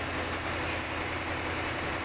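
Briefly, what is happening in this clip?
Inboard engine of a fishing boat running at a steady pace with a low, unbroken drone while towing another vessel on a line.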